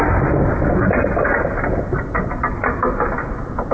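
Plastic toy fighting figures clicking and clacking as their arms are worked to strike, an irregular run of sharp clicks and knocks, busiest in the first second or so and thinning out toward the end.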